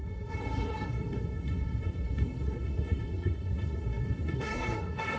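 The horn of an approaching train, sounding over a steady low rumble. There is a short blast about half a second in, then near the end a brief blast followed at once by a longer one.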